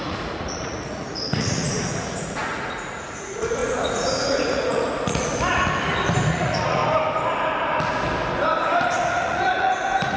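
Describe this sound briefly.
Indoor futsal game: the ball being kicked and bouncing, players' shoes squeaking on the court floor, and players shouting, all echoing in a large sports hall.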